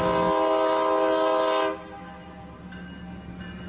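Diesel switcher locomotive's air horn sounding one long, loud blast that cuts off about two seconds in. A quieter steady rumble of the idling locomotive remains, with a faint short tone about three seconds in.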